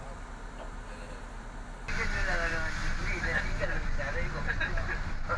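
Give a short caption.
Steady engine and road rumble heard inside a moving intercity bus.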